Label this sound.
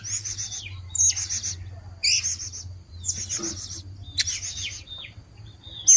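parrot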